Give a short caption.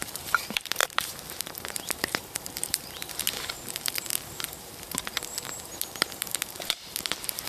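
Wood fire crackling, with irregular sharp pops and snaps over a faint hiss.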